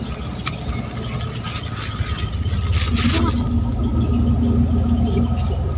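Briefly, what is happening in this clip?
Steady, high-pitched chorus of insects such as crickets or cicadas, unbroken throughout, with a few faint clicks.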